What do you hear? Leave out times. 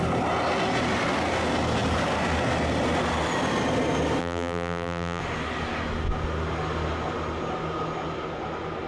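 Running noise of a limited express diesel railcar heard from inside the passenger cabin.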